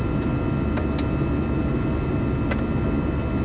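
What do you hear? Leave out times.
Steady jet-engine noise of an Airbus A320 heard inside the cabin during the climb after takeoff.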